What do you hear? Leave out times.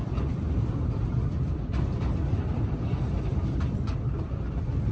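Amusement-park ride train running steadily along its track, heard from aboard as a continuous low rumble.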